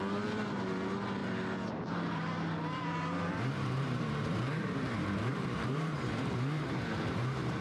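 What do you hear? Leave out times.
Snowmobile engine running hard through deep powder, its pitch rising and falling with the throttle.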